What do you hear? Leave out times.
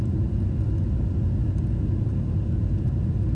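Steady low rumble of engine and airflow noise inside the cabin of a Boeing 777-300ER as it descends towards landing.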